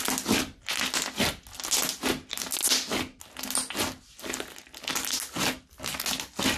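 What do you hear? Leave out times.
Crunchy slime crackling as hands squeeze, fold and stretch it.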